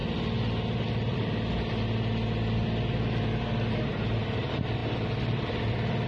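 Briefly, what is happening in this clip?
Outrigger boat's engine running steadily under way, a constant low drone.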